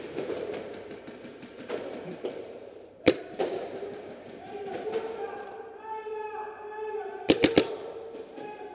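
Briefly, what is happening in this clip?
Paintball marker fire.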